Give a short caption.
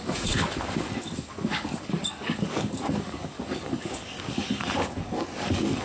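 Basset hound and corgi play-wrestling: irregular scuffling with short dog vocalisations.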